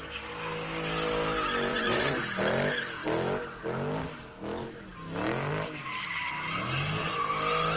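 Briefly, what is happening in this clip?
A car doing burnouts and donuts: its engine revs rise and fall over and over, with stretches held high, over a continuous squeal and skid from the spinning rear tyres.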